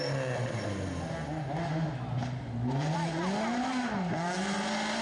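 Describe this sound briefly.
Rally car engine revving hard through a slalom course, its pitch rising and falling with throttle and gear changes.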